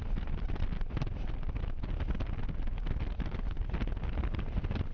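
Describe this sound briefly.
Steady wind buffeting the microphone of a camera on a moving motorcycle: a constant low rumble of wind and road noise, with no distinct engine note standing out.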